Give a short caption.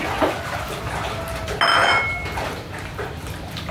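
Fish being washed by hand in a stainless steel basin of water: irregular knocks and clatter against the basin.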